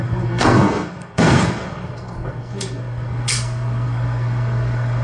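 Pistol gunshots: two loud shots about three-quarters of a second apart, about half a second in, then a fainter shot near the middle. A steady low hum runs underneath.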